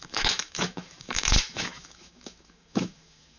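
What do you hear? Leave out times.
Slime being pressed and squeezed by hand.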